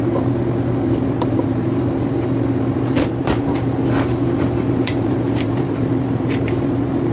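Steady low hum, with two sharp knocks about three seconds in and a fainter tick a little later: kitchenware knocking as a wooden spatula scrapes thick chili paste from a pan into a glass jar.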